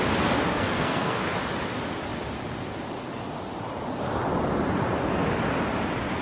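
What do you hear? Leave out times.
Small sea waves breaking and washing up a sand beach.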